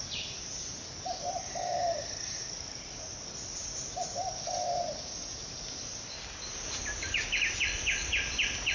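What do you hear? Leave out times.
Birds and insects calling outdoors.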